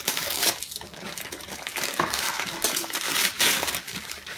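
Christmas wrapping paper being torn and crumpled as a small present is unwrapped by hand, in a run of short crinkling rustles.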